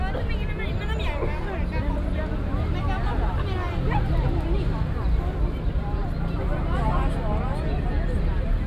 Victoria square, Athen - walking on the square
walking over Victoria square. The place is quite populated, mainly by refugees, who used to have their tents here recently. Passing a corner where food is distributed to people, and kids are sitting around drawing pictures on paper.
(Sony PCM D50, OKM2)
Athina, Greece, 7 April 2016